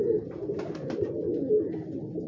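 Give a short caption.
Domestic pigeons cooing, a continuous chorus of overlapping low coos, with a few light clicks and rustles.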